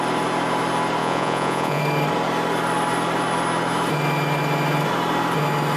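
WDS-620 BGA rework station running while it heats the GPU board: a steady blower hiss with a low buzzing hum that comes on three times, each for under a second.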